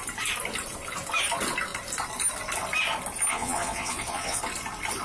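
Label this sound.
coconut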